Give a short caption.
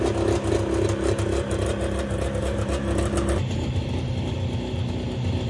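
Engine of a stripped-down Volvo Duett project car.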